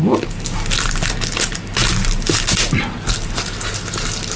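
Plastic shrink-wrap on a cardboard box crinkling as hands handle the box, in irregular crackles that are loudest about two seconds in.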